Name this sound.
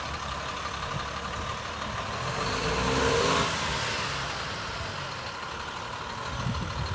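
truck engine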